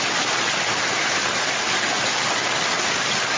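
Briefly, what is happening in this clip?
Steady, gentle rainfall with dense raindrop patter.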